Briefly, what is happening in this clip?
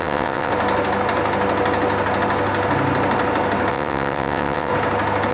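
A metal lathe running at a slowed spindle speed.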